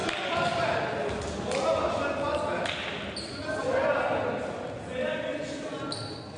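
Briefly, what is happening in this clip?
Basketball bouncing on a hardwood gym floor during live play, with repeated sharp thuds amid players' and spectators' shouts that echo around a large sports hall.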